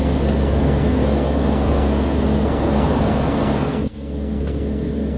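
Vans RV-12's Rotax 912 four-cylinder engine and propeller at takeoff power on the takeoff roll, a loud steady drone with several pitched hums. A little under four seconds in, the sound breaks off abruptly and resumes duller and a little quieter.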